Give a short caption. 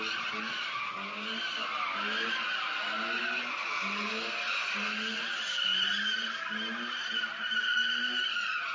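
A car doing donuts: its tyres squeal without a break as they slide, and the squeal wavers in pitch and swells louder a few times.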